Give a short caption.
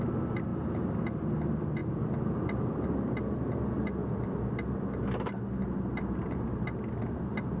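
Inside a semi-truck's cab.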